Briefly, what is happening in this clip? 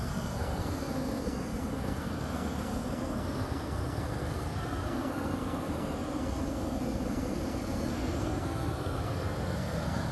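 An engine running continuously.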